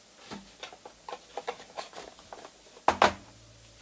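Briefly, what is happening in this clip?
Trading-card pack wrappers being torn open and crinkled by hand, in bursts.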